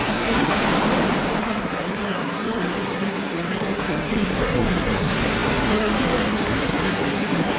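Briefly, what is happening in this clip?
Artificial surf breaking and washing along a wave pool, a steady rushing noise, with gusts of wind rumbling on the microphone now and then.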